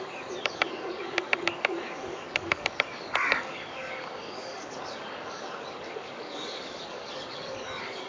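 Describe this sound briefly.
Morning chorus of many birds chirping and calling over one another, with crows cawing now and then.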